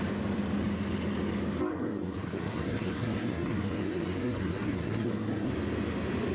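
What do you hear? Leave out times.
Freight train passing close: a steady low diesel locomotive drone over the rumble and clacking of wheels on the rails.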